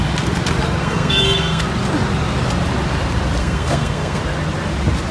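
Road traffic with a vehicle engine running steadily close by, and two short horn toots, one at the start and one about a second in.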